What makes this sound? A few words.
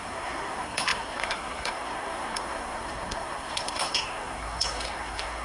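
bicycle frame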